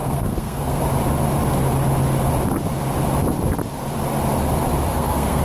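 A car driving slowly: a steady low drone of engine and road noise, with a few light knocks.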